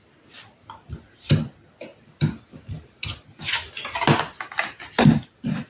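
Tarot cards being handled on a wooden table as one pair is taken away and the next laid down: an irregular string of short taps, slides and card snaps, busiest in the second half, with the loudest just after five seconds.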